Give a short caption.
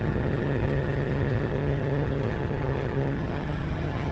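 A vehicle engine running under way.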